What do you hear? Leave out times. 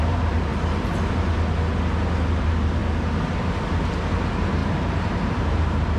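Steady low mechanical hum with a thin constant whine above it, running without a break.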